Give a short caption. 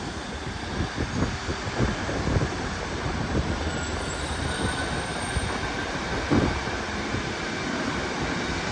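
Class 153 diesel multiple unit running slowly along the platform.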